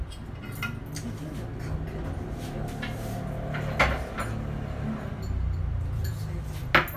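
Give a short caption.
Kitchen clatter.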